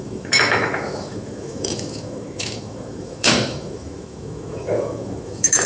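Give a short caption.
Laboratory glassware being handled.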